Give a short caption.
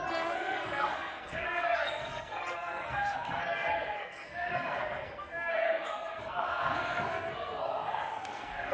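A basketball dribbling on a hardwood gym floor amid crowd chatter in a large, echoing hall.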